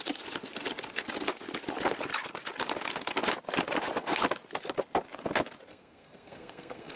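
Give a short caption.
Cardboard box and plastic packaging of a wireless backup camera kit being opened and handled: irregular rustling, crinkling and clicking of the plastic tray and cardboard.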